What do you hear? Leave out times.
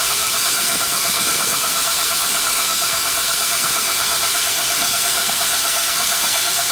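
Belt grinder running at speed, a loud, steady whir with a high hiss from the abrasive belt, while a high-speed steel drill bit is ground against it to sharpen the tip.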